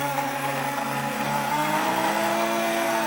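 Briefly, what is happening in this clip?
Brushless motors and propellers of a 7-inch FPV quadcopter whirring in flight, the pitch rising and falling with throttle.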